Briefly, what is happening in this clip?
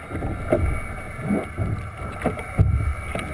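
Water rushing and splashing against a 29er sailing dinghy's hull under way, in irregular surges, with spray and wind buffeting the camera's microphone.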